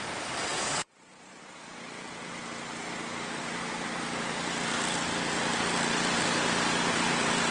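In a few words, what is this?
traffic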